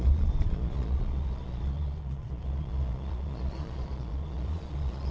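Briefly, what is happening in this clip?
Steady low rumble and hiss heard inside the closed bubble hood of a Doppelmayr chairlift chair riding up the line.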